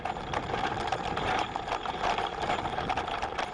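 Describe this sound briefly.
A Bullitt cargo bike with a Shimano E6000 mid-drive motor riding over a rough gravel track: continuous rattling and crunching from the frame and tyres, with a steady mechanical whir underneath.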